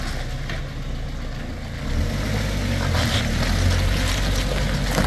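Peugeot 405 sedan's engine idling: a low, steady rumble that grows a little louder about two seconds in.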